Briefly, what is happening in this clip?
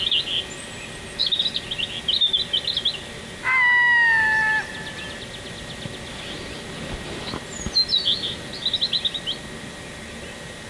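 Wild birds singing and calling: several bursts of short, high, rapid songbird phrases over a faint steady trill.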